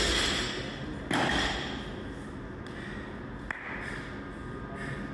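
Weight plates being loaded onto a steel Olympic barbell: two metal clanks, each ringing on for about a second, then a single sharp click.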